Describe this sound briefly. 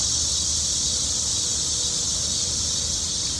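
Steady, continuous high-pitched insect chorus over a low outdoor rumble.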